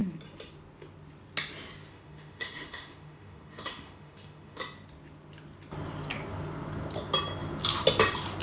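Plates and dishes clinking and knocking lightly as raw vegetables are picked up from them, with a louder stretch of close clicking and crunching of eating over the last three seconds.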